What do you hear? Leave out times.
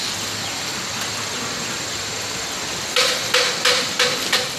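Bird calls.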